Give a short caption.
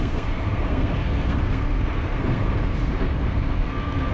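Steady wind buffeting on a bike-mounted camera's microphone over low road rumble from the bicycle rolling on pavement.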